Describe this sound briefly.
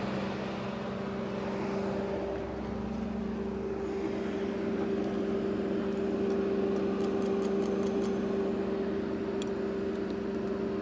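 An engine runs steadily with a constant hum, typical of an engine-driven welding machine.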